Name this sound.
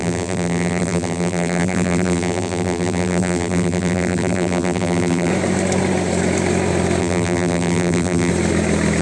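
truck engine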